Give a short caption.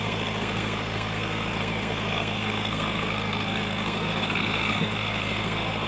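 JCB backhoe loader's diesel engine running steadily as the backhoe works.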